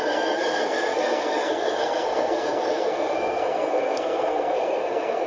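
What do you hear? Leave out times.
Radio-controlled dump truck driving.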